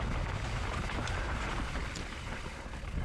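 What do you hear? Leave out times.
Wind buffeting a helmet-mounted camera microphone during a fast descent on a mountain bike, with tyres rumbling over a dirt forest trail.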